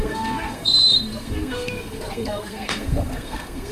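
A referee's whistle gives one short, high blast to authorise the serve. About two seconds later there is a single sharp slap of a hand striking a beach volleyball on the serve. Faint voices and a low wind rumble lie underneath.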